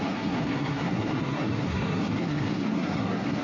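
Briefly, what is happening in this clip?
Radio scanning rapidly backwards down the FM band as a spirit box: a steady rush of choppy static with no clear voice.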